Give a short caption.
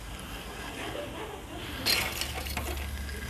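Metal tongs clinking and scraping against lumps of charcoal in a braai grill as the coals are pushed around.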